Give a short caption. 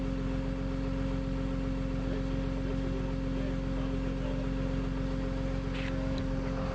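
A vehicle engine running steadily with a constant, even hum.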